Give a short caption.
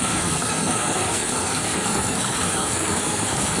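Small waterfall running full after rain, pouring from a wooden chute and splashing onto rock below in a steady rush.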